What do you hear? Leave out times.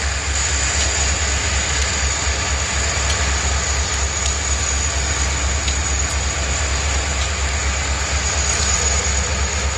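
Reading & Northern EMD diesel locomotives running past at close range.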